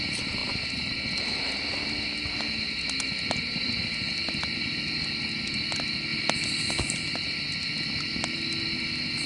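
Wood fire burning in a fire pit, with scattered small crackles and pops and one sharper pop past the middle, over a low rumble. A steady chorus of night insects runs underneath.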